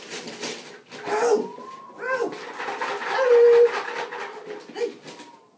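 Golden retriever whining in a few drawn-out high tones, over the rustle and tearing of wrapping paper.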